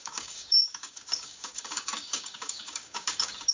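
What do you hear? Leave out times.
Rapid, irregular metallic clicking and rattling of a lever-lock pick, a counterweighted turner and tensioner, worked inside a high-security lever lock as the levers are felt and the bolt is turned through its last throw.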